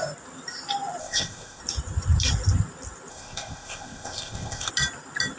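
Forks tapping and scraping on plates while noodles are eaten: scattered light clicks, with a dull thump about two seconds in.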